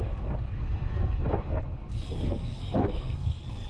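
Wind buffeting the action-camera microphone on a moving road bike. About two seconds in a steady high hiss joins as the rider stops pedalling and coasts, the rear hub's freewheel buzzing.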